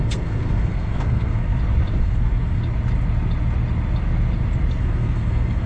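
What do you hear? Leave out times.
Heavy truck's diesel engine, the Cummins ISX in a 2008 Kenworth W900L, running steadily as the truck drives slowly, heard from inside the cab as an even low drone.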